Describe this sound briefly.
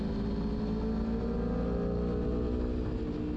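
Aprilia Tuono V4 Factory motorcycle engine under way, its pitch rising and falling repeatedly as the rider opens and closes the throttle, with a steady low rumble beneath it.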